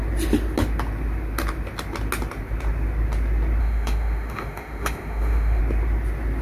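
Irregular small plastic clicks and scrapes of a USB-A plug being worked into a USB tester, with one sharp click about half a second in.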